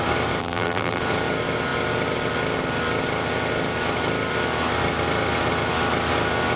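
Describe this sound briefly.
Small lawn-mower petrol engine running steadily at a constant high speed, its pitch and loudness holding even throughout.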